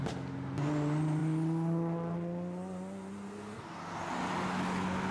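Modified car's engine pulling hard, its note climbing steadily for about three seconds and then easing off, followed by a broad rushing noise as the car goes past. A single sharp crack just before the engine note rises.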